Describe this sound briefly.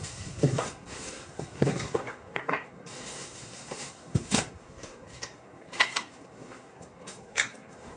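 Cardboard and plastic wrapping rustling, with irregular knocks as computer-chair parts are lifted out of a cardboard box and set down on a tiled floor.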